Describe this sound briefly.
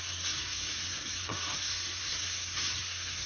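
Diced lamb liver, heart and kidney with sliced onion sizzling in a frying pan while a spatula stirs them.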